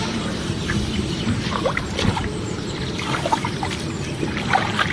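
Shallow, muddy ditch water trickling and sloshing as hands feel through it, with scattered small splashes.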